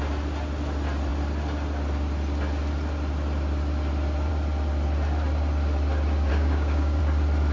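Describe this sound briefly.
Komatsu GD525A motor grader's diesel engine running steadily under load with a low drone as the grader works, its blade pushing a windrow of soil.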